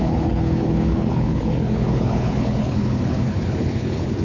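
Suzuki Carry's K6A 660cc three-cylinder engine idling steadily.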